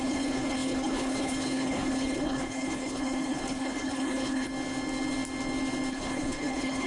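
Steady hum of a blacksmith's forge blower fan running at low speed, with a few faint clicks.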